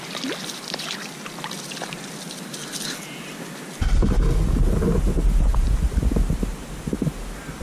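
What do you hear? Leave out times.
Handling noise as a tiny rainbow trout fingerling is released by hand into shallow water.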